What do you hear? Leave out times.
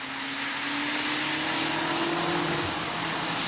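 Several cars in turn accelerating through a corner on a wet race track, their engines rising in pitch as they pull away, over a steady hiss of tyres on the soaked asphalt.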